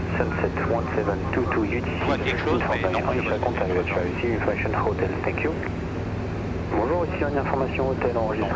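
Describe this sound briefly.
Steady drone of a Robin DR400's single piston engine and propeller in cruise, heard from inside the cockpit, under almost continuous talking.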